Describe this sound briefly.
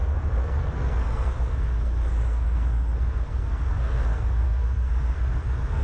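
Steady, loud wind rushing over the camera microphone on a road bike descending fast, at about 50 to 60 km/h, with a deep rumble and the hiss of the tyres on asphalt.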